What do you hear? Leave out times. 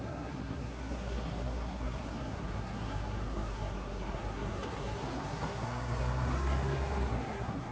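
City street traffic: cars and motorcycles running past.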